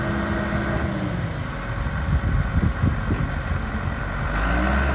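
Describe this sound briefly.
John Deere 444G wheel loader's diesel engine running.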